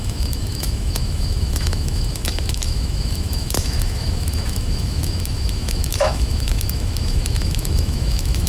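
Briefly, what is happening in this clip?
Paintbrush dabbing paint onto paper: a few soft clicks and taps.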